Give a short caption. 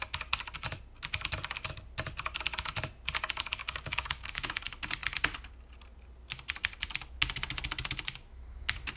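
Fast typing on mechanical keyboards, dense runs of clicky keystrokes broken by short pauses.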